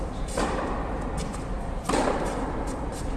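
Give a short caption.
Tennis ball struck back and forth in a baseline rally in an indoor hall.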